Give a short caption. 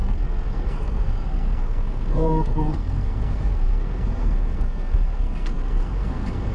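Steady low engine and road rumble heard from inside a car's cabin while it drives.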